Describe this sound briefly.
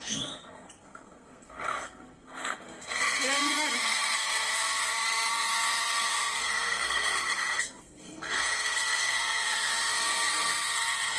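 African grey parrot giving long, harsh, angry calls.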